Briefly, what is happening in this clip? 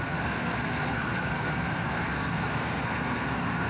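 Steady mechanical hum and hiss at an even level throughout.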